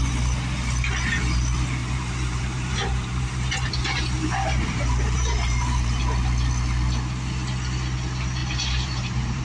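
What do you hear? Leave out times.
Tata Hitachi backhoe loader's diesel engine running steadily with a low, pulsing rumble as it loads stone, with scattered knocks and clatter of stone.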